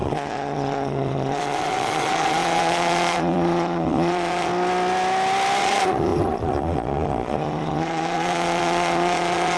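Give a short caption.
Porsche engine heard from inside the cabin on a track lap.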